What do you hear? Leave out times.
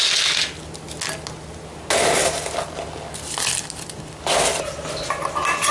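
Chopped chillies and green onion tipped into a glass mixing bowl of flour batter, in three dry rustling pours, the first the longest and loudest.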